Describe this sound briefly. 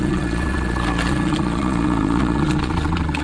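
Fuel-injected Mazda 13B rotary engine in a Willys Jeep, lugged down to very low revs under load as the Jeep crawls in low range, running without stalling.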